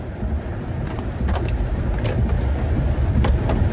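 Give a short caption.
Car driving on the road, a low rumble of engine and tyres that grows steadily louder, with a few faint clicks.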